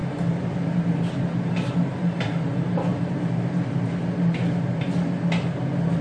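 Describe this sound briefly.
Steady low hum of a kitchen range hood's exhaust fan.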